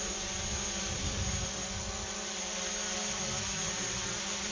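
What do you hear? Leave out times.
Quadcopter drone buzzing in flight, its motor whine shifting slowly up and down in pitch as it manoeuvres, over a steady low engine hum.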